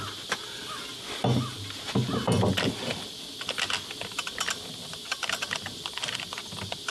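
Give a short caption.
Scattered clicks and knocks of a cordless jigsaw being handled and set against a 2x4.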